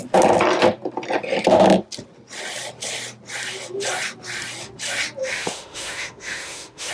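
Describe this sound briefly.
Brown packing tape being pressed down and rubbed along a cardboard book spine with a bone folder.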